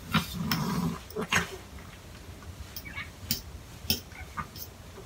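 A Persian cat gives a short, low growl about half a second in while being brushed. Several brief scratchy brush strokes through its long fur are scattered around it.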